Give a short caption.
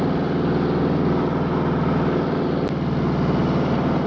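Harley-Davidson Road King Special's V-twin engine running at a steady cruise, heard from the saddle through its pipes, with road and wind noise.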